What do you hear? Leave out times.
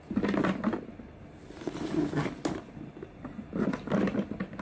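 Vegetables for mixed pickles (peppers, gherkins, carrots, small melons) being packed by hand into a large jar: irregular knocks, clunks and rustles as pieces are dropped in and pressed down.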